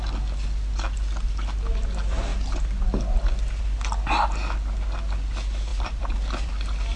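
Close-miked eating: biting, sucking and chewing on strips of food soaked in chili oil, with small wet clicks and a louder slurp about four seconds in. A steady low hum runs underneath.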